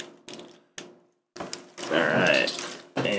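Light clicks and taps of a plastic Transformers action figure's parts being handled, cut off by a brief dropout about half a second in, followed by a voice.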